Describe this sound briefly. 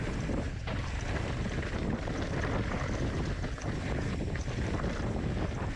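Wind buffeting the camera microphone at speed, over the crunch and chatter of a mountain bike's knobby tyres rolling fast over loose dirt and gravel on a downhill trail.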